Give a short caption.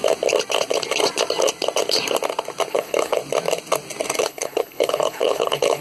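Fingernails tapping and scratching across the plastic pins of a hairbrush.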